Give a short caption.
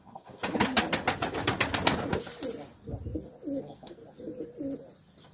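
A flock of fancy pigeons, fantails among them, cooing continually.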